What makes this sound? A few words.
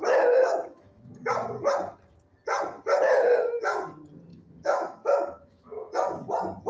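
dog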